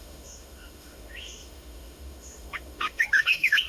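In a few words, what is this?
bulbul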